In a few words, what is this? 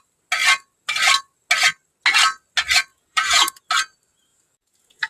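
wok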